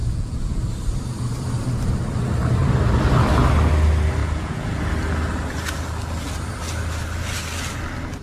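Road traffic noise: vehicles running on the road with a steady low engine hum, swelling as a vehicle passes close about three seconds in.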